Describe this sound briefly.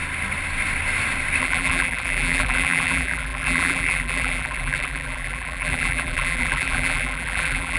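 Motorcycle engine running steadily on a downhill ride, heard from the bike-mounted camera, with wind rushing over the microphone.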